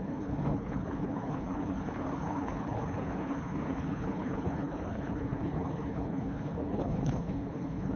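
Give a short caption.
Wind rushing over the microphone of a handlebar-mounted action camera, with road rumble from a road bike riding at about 20 mph: a steady, loud rushing noise with a low hum underneath.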